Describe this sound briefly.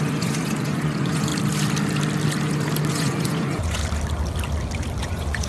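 River water lapping at the bank with wind on the microphone, a steady wash of noise.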